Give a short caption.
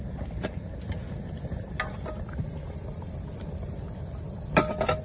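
Food frying in a pan on a camping stove. The first part is fairly quiet with a couple of light knocks.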